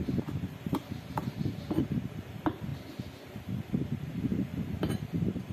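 Kitchen knife rapidly chopping leafy green herbs on a cutting board: a quick, uneven run of dull taps, with a few sharper clicks among them.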